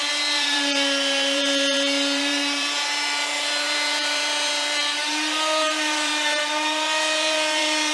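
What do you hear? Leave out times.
Handheld router running steadily at full speed.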